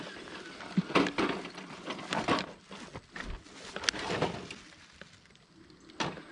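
Footsteps crunching on a dirt and leaf-litter trail, uneven and about a second apart.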